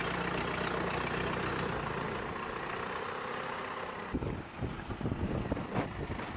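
Engine of an old farm loader tractor running steadily. From about four seconds in, as the machine moves close past, the sound turns rough and uneven, with knocks and rattles.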